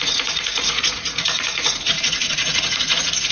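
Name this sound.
scraping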